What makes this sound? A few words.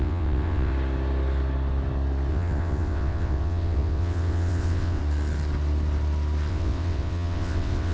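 boat motor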